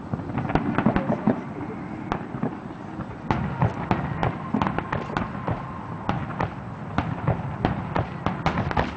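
Fireworks display: aerial shells bursting in many sharp, irregular bangs and crackles that come in quick clusters.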